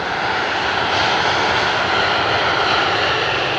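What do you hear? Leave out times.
Jet engine noise from a Boeing 767-300 freighter rolling along the runway just after landing.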